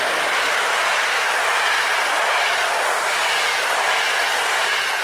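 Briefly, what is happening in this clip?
EP07 electric locomotive and its passenger coaches passing close at speed.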